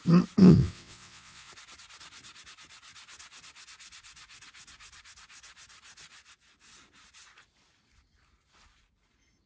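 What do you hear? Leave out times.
Cloth rubbed hard over a laser-etched, spray-painted ceramic tile, wiping off paint residue that does not come off easily.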